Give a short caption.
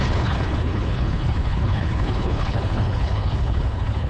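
Motorcycle engine running steadily while riding, with a strong, even low rumble of road and wind noise.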